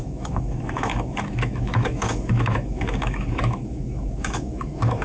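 Typing on a computer keyboard: irregular key clicks as code is entered.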